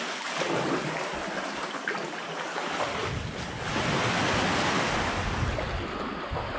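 Seawater splashing and lapping around an inflatable kayak and its paddle blades as it is paddled out of a sea cave. A steady hiss of water runs throughout, and from about halfway a low rumble of wind on the microphone joins in.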